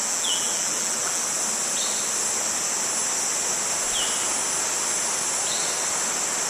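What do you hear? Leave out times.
Rushing river water close by.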